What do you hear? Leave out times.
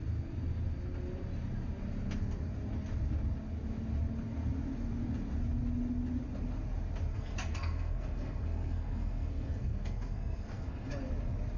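Air-electric PCC streetcar running along the track: a steady low rumble of wheels on rail with scattered clicks.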